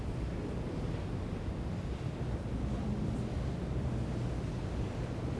tourist boats generating waves, sound of trains and sirens
the city, the country & me: august 5, 2011
Berlin, Germany, 5 August 2011